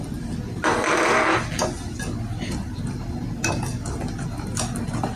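Wire whisk stirring a thick cake batter in a glass bowl, with scattered light ticks of the whisk against the glass. About a second in there is a short, louder rush of scraping noise.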